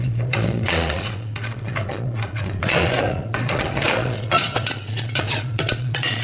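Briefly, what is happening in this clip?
A metal scraper blade scraping old silicone sealant off the joint between a shower frame and the tiled floor: irregular scraping strokes and sharp clicks of metal on tile and frame, over a steady low hum.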